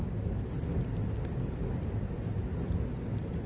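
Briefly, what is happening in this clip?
Rain falling, a steady noise with a strong low rumble underneath.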